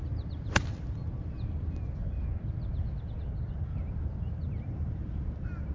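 A single sharp crack of a golf club striking a ball about half a second in. Under it are a steady low rumble and faint bird chirps.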